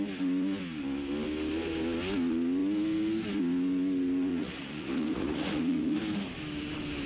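Off-road vehicle engine running hard under changing throttle while being ridden, its pitch dipping and rising again and again, with a sharp dip right at the start and wavering revs near the end.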